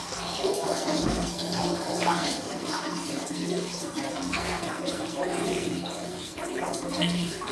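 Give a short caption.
Bathwater splashing and sloshing as a pet mink swims and scrambles about in a bathtub, with a steady low hum underneath.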